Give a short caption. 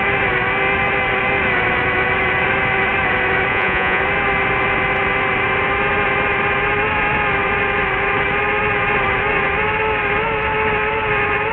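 FPV quadcopter's electric motors and propellers whining steadily.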